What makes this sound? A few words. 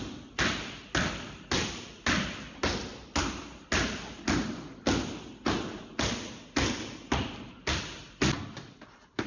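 punching pads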